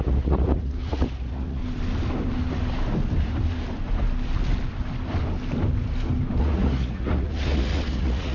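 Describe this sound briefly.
Outboard motor of a Stabicraft 2050 Supercab aluminium boat running at low speed with a steady low hum, under heavy wind buffeting on the microphone and chop splashing against the hull.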